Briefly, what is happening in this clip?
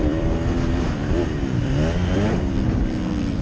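Motocross dirt bike engine heard on board, revving up and dropping back again and again as the rider accelerates, shifts and slows for corners.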